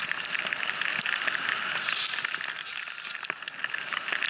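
Skis running through deep powder snow: a steady rushing hiss dotted with many small crackles.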